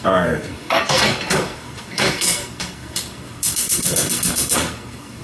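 Kitchen work sounds: a few separate sharp clicks and clatters, then a quick even run of about ten clicks in just over a second.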